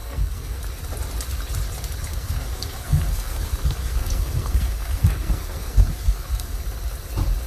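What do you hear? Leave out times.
Tomato and onion sauce bubbling and spitting as it fries in a stainless frying pan, with a few dull thumps.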